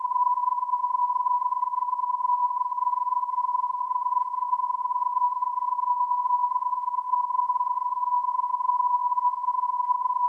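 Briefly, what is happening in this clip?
Steady 1 kHz line-up tone recorded on videotape alongside colour bars, a single unbroken pitch held at constant level. It is the audio reference used to set recording and playback levels.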